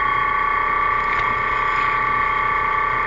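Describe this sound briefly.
A student-built air boat's propeller motor running with a steady whine, its pitch falling and rising several times as the throttle is eased and opened again.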